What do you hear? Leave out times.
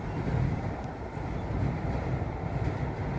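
Vintage 1930s R1/9 New York City subway car running underground, heard from inside the car: a steady, loud rumble and rattle of wheels and running gear on the track.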